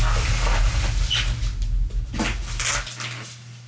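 Large cardboard box being shifted and dragged on the floor: a low rumble with several knocks and scrapes, the rumble stopping suddenly about three seconds in.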